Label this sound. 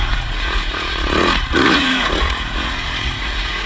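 dirt bike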